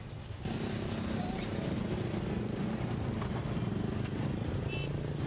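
Motorcycle engine running close by in street traffic, starting loud and abruptly about half a second in and then holding a steady low note.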